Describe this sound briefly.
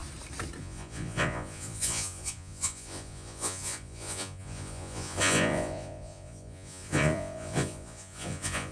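Pieces of split firewood being stacked into a steel barrel stove.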